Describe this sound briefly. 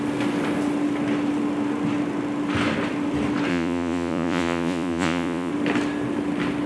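A steady hum on one pitch over room noise, with a few faint scattered clicks and knocks.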